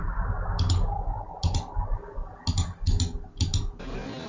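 Clicking of a computer keyboard, in about six short clusters of two or three sharp clicks each, stopping about four seconds in.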